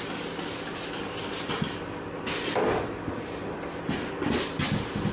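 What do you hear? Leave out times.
Handling noises: a run of light knocks and clatters.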